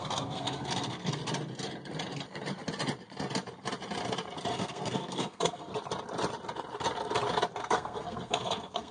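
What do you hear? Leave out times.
Wheelbarrow rolling over gravel, rattling steadily.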